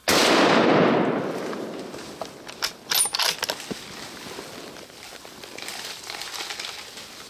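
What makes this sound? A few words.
rifle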